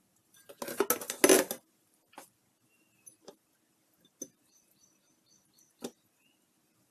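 A ceramic plate clatters for about a second as it is set down in a stainless steel sink. After that come a few single light taps as gutted anchovies are dropped onto it.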